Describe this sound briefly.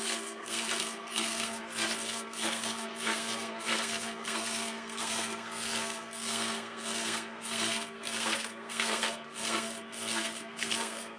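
Self-feeding log lathe running: a steady motor and belt-drive hum while the cutter head shaves the turning log.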